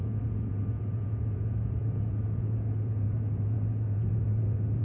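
Jet airliner cabin noise in cruise: the steady drone of the engines and airflow, with a strong constant low hum underneath.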